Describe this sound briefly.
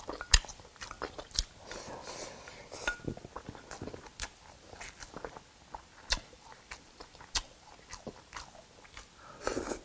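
Close-up chewing and mouth sounds of a person eating soup.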